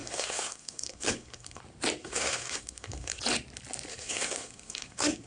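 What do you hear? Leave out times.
Hands squishing, folding and pressing glossy slime, giving off irregular sticky clicks and crackles as the slime is squeezed and pulled.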